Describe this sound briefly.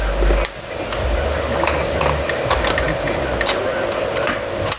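Irregular sharp plastic clicks and taps as car dashboard trim and the climate control unit are handled and pushed back into the centre console, over a steady hum.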